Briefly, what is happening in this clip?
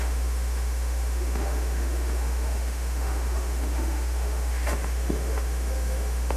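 Steady low electrical mains hum in the audio feed.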